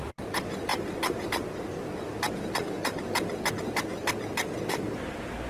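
Large knife chopping sliced lemongrass on a wooden board: four sharp chops, a short pause, then a quicker run of about nine chops, roughly three or four a second.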